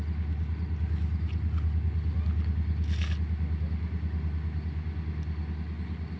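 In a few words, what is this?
diesel locomotive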